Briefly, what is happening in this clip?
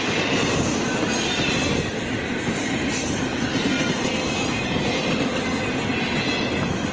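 Double-stack intermodal container train rolling past: a steady rumble of the cars, with wheel clatter and a faint, wavering high-pitched wheel squeal.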